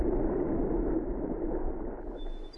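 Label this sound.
wave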